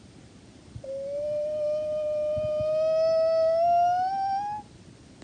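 A child humming one long held note for nearly four seconds, starting about a second in, its pitch creeping slowly upward before it stops abruptly.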